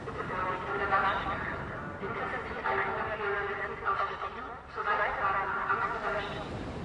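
A voice played back through speaker-simulation processing with distortion, heard as garbled speech over steady background noise.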